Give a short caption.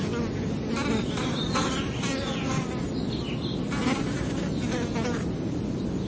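Flies buzzing on and off, in repeated short passes over a steady low drone.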